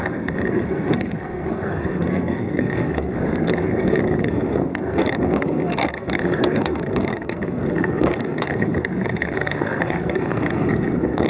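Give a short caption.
Bicycle riding over a trail of dry leaves and thin snow: steady tyre and drivetrain noise with frequent clicks and rattles as the bike jolts over the ground.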